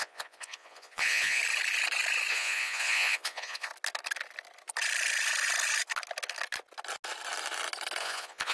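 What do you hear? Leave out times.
Shinto saw rasp shaping a wooden axe handle.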